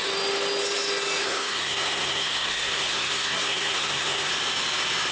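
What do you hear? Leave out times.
Power saws cutting medium-density fiberboard (MDF). A circular saw run along a clamped straightedge spins up, cuts steadily and winds down with a falling pitch.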